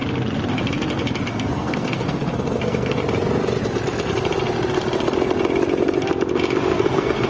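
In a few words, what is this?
vehicle engine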